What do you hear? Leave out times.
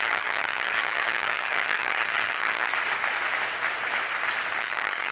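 Audience applauding steadily.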